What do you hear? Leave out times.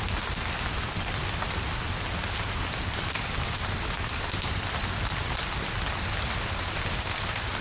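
Steady rain falling, an even hiss with many scattered sharp ticks of drops landing.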